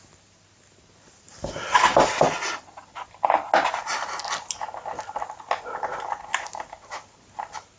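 Small screwdriver turning a tiny screw into plastic model-kit parts: a cluster of clicks about one and a half seconds in, then a run of small clicks and scrapes as the screw is driven home.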